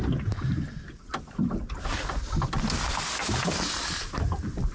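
Water slapping against a small boat's hull, with wind on the microphone and irregular knocks against the boat. A hissing stretch runs about one and a half to three and a half seconds in.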